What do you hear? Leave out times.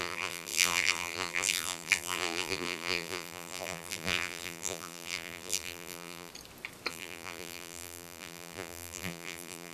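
Close-miked biting and chewing of a crispy seasoned fried chicken drumstick.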